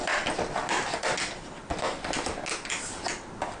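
Cardboard door of a chocolate advent calendar being picked at and pried open by fingers: a string of irregular small clicks and crackles of paperboard, about two or three a second.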